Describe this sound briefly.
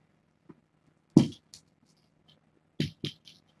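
Kitten playing at a round cardboard scratcher toy: scattered knocks and clicks.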